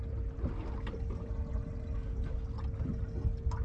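Water lapping and dripping against the hull of a small boat on a calm sea, with scattered small splashes and ticks over a low rumble and a faint steady hum.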